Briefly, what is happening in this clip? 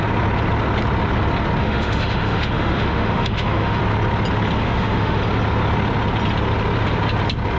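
Heavy diesel truck engine idling steadily close by, with a few sharp metal clinks of a heavy chain being hooked to the truck's front tow point.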